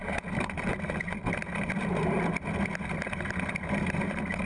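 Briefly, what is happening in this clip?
Traxxas Slash RC truck driving, heard from a camera mounted on the truck: motor and drivetrain noise over the rumble of tyres on gravel and road. It starts with two short spurts.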